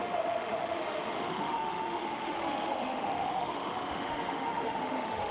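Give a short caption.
Keikyu 1000-series electric train pulling into an underground station platform, with wheels rumbling on the rails and a faint motor whine that slowly falls in pitch as it brakes.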